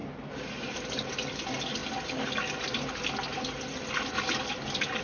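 Kitchen tap turned on about half a second in, water running through a small mesh bag of quinoa being rinsed and splashing into a stainless steel sink.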